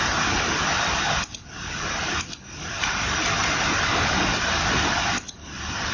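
Computer mouse scroll wheel clicking in four short groups of two or three quick ticks, over a faint steady hiss of microphone background noise that dips briefly after each group.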